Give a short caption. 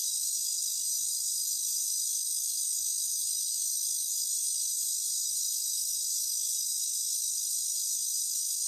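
Cicada singing.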